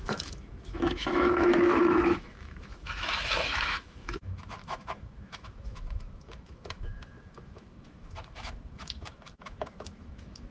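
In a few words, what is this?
stir stick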